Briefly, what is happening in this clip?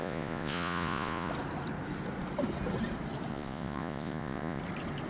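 Boat engine running steadily, with water sloshing and splashing against the hull.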